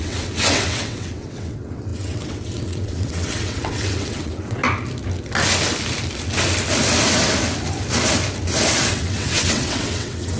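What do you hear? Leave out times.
Cleaning and handling noises: a plastic bag rustling and crinkling, with scattered knocks and clatters of things being moved.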